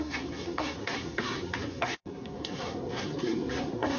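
Wooden spatula scraping and stirring whole spices and cumin seeds around a kadai of hot oil, a run of short scrapes over a steady sizzle. The spices are being tempered in the oil. The sound cuts out for an instant about two seconds in.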